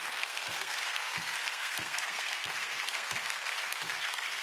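Studio audience applauding: a steady mass of clapping, with a few faint voice sounds underneath.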